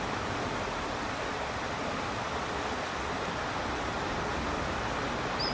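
Shallow, rocky stream running steadily as a constant rushing hiss. Near the end a single short, high bird call sounds, which fits a common sandpiper calling as it flies up.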